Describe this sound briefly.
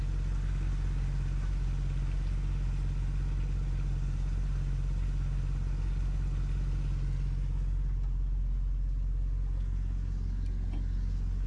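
Volvo VNL semi-truck's diesel engine idling steadily, a constant low drone heard from inside the cab, with a few sharp clicks and knocks of handling.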